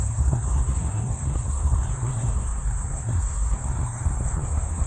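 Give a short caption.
Steady, high-pitched chorus of insects trilling without a break, over a continuous low rumble.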